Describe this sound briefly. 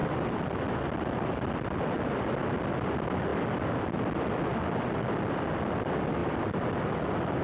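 Cessna Skylane in cruise flight: a steady loud drone of engine and propeller mixed with wind rushing over the microphone.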